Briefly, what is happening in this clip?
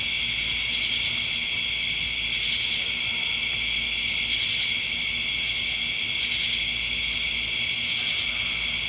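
Crickets chirping in a steady, high-pitched chorus with a fine, even pulsing.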